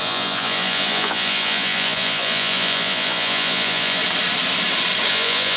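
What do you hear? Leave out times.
Large water-cooled circular saw blade of a stone block cutter grinding steadily through a granite block, a constant high-pitched grinding noise with water spray.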